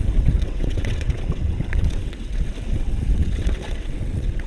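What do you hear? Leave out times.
Wind buffeting the microphone over the rattle and clatter of a bicycle being ridden over a rough trail.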